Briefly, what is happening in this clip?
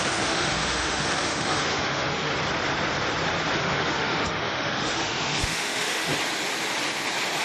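Steady rush of flowing water.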